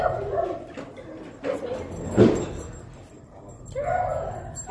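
A dog whining and yipping in short calls, with one sharp, loud sound about two and a half seconds in.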